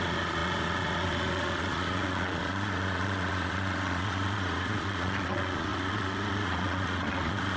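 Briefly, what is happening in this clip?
IHI 45J mini excavator's diesel engine running steadily while the boom and bucket are being worked, with a few sharp knocks.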